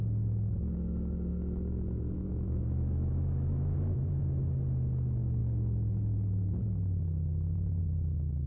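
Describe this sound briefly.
Yamaha MT-07's parallel-twin engine heard from the rider's seat, revving up and easing off several times with its pitch rising and falling.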